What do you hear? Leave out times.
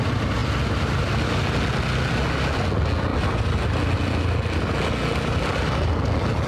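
Motorcycle ridden hard at speed: the engine runs under heavy wind noise rushing over the rider's microphone, loud and steady throughout.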